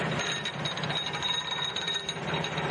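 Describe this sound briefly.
Vibrating feeder running: a steady, loud mechanical hum and rattle from its vibrator drive.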